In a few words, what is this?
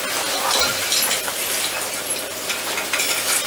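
gift wrapping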